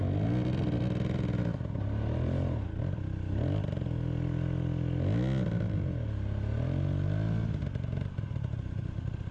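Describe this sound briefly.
Two-stroke KTM 250 EXC enduro bike revving in repeated bursts, its pitch rising and falling again and again as it claws up a steep rocky climb. The tyres and frame clatter and scrape on the rock. The engine fades somewhat as the bike climbs away.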